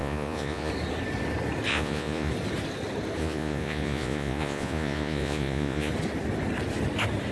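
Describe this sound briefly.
Wind buffeting the microphone.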